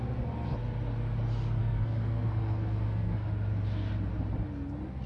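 A steady low rumbling drone with faint held tones above it, which thins out about four and a half seconds in.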